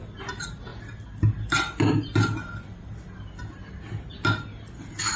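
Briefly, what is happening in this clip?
A spoon and fingers mixing a moist ground-leaf paste in a glass bowl.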